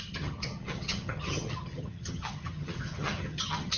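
People eating spicy soft tofu stew at close range: a run of short slurps, chewing and lip-smacking from spoonfuls of broth and mouthfuls of tofu.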